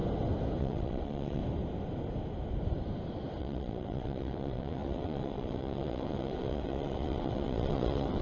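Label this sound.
ocean waves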